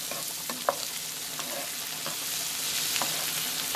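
Diced onions sizzling in oil in a frying pan as they start to brown, stirred with a spoon that clicks and scrapes against the pan several times.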